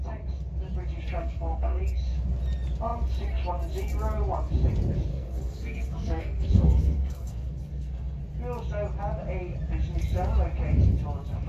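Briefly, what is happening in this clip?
Steady low rumble of a moving passenger train hauled by Class 68 diesel locomotive 68015, heard from inside a carriage.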